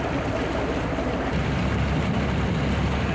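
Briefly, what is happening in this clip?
Fishing boat's engine running with a steady low hum amid wind and water noise.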